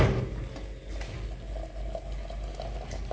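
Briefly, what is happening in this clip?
Scattered clinks and clattering knocks, like tableware being handled, over a low steady hum.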